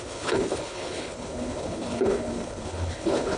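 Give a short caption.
A spoon and a slotted skimmer knocking against the metal basket of a small electric deep fryer while mikate (fried dough balls) are turned in the oil: a series of irregular clicks and knocks.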